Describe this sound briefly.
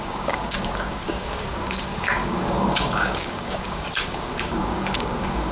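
A person biting and chewing soy-garlic fried chicken, with sharp crunches of the fried coating scattered over steady chewing.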